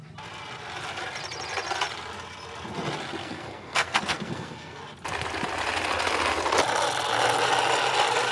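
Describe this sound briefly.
Small electric motor of a homemade remote-control toy truck whirring as it drives over concrete, running in spells that start and stop several times.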